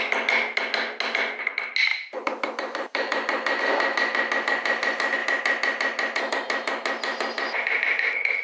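A carving chisel tapped with quick, light strikes, several a second, as it cuts into the wood, the steel ringing faintly with each tap. The tapping breaks off briefly about two seconds in, then continues.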